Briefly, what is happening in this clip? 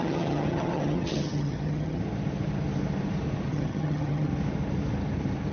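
Truck engine running steadily at cruising speed, heard from inside the cab, with road noise.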